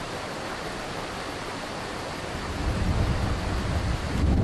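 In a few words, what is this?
owl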